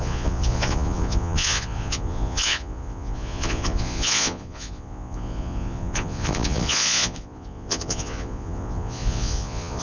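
Metal clinks and taps of tools and a socket on a steel ATV hub, with a couple of sharp ticks that ring briefly. Two short bursts about four and six and a half seconds in, the loudest sounds, are a cordless impact wrench run briefly on a hub fastener.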